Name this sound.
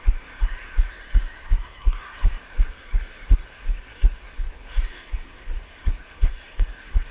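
footsteps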